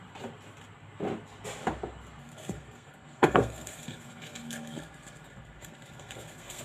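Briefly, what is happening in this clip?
Handling noises at a kitchen table: a plastic bag crinkling and a plastic canister being knocked and handled, a few sharp knocks.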